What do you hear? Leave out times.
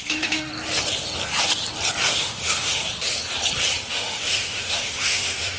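Soaked raw rice being ground with water in a hand-turned granite stone grinder: the heavy stone pestle grates and squelches over the wet grains in the stone basin.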